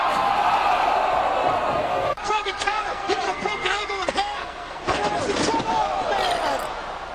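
Pro wrestling broadcast audio. A loud arena crowd cheers, then after a cut, commentators talk excitedly over crowd noise, with a heavy slam as a wrestler is driven through a table.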